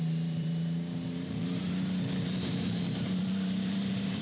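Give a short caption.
Turbocharged diesel engines of super stock pulling tractors: the first runs at a steady, high speed.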